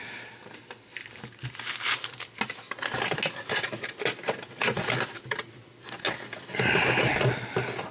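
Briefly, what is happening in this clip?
Trading-card booster box and its foil packs being handled by hand: scattered light clicks and taps.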